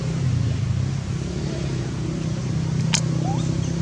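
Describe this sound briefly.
Steady low hum.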